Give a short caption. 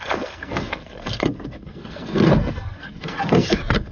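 Irregular knocks and bumps in a small jon boat, with water splashing, as a hooked trout is brought to the boat and the landing net comes out.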